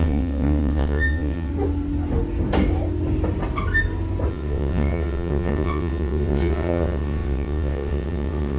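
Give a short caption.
Cabin running sound of a JR 205 series 3100 subseries electric train: the traction motor and gear whine rises slowly in pitch as the train gathers speed, over a steady low rumble with scattered rail-joint clacks.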